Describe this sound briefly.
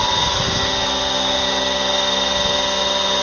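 Radio-controlled scale helicopter with a Funkey AS350 Écureuil fuselage hovering low: a steady high-pitched whine from its drivetrain over the rotor noise.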